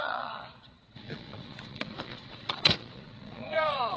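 Laughter, then a few sharp clicks and knocks of a stunt scooter's wheels and deck on asphalt, the loudest a little under three seconds in, and a voice again near the end.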